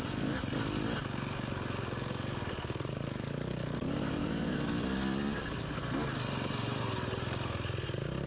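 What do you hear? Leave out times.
KTM 250 dirt bike engine revving up and down again and again as it is ridden along a tight trail.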